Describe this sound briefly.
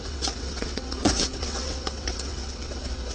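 Plastic parcel packaging being handled and opened: soft crackling with irregular sharp pops.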